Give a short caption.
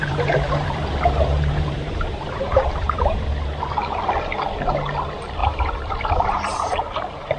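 Shallow river water trickling and gurgling steadily, with a faint low hum that comes and goes.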